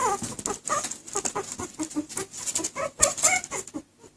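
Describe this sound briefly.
Very young puppies squeaking and whimpering in quick, short squeals that bend up and down in pitch, over scratchy clicks of them crawling on towels and a plastic bed.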